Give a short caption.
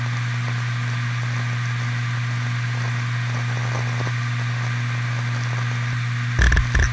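Toshiba MK1002TSKB 7200 rpm hard drive spinning with a steady hum and faint seek chatter during file transfer.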